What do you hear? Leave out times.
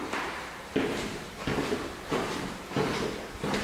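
Footsteps on a bare hardwood floor in an empty room: about eight steps at an even walking pace, each fading with a short echo.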